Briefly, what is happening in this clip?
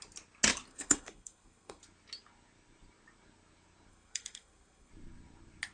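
Hard plastic chain links being handled on a tabletop: scattered sharp clicks and light knocks.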